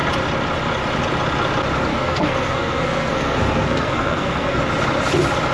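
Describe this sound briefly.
ERF EC11's Cummins M11 straight-six diesel running at low revs, heard from inside the cab as the lorry is manoeuvred slowly.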